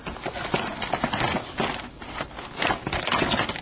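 Hands rummaging through a box of small items in clear plastic bags: crinkling plastic with irregular clicks and knocks, a few sharper knocks in the second half.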